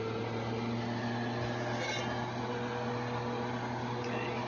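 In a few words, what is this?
motor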